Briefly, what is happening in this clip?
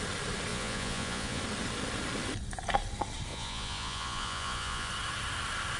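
Cola poured from a plastic bottle into plastic cups, fizzing with a faint, steady hiss.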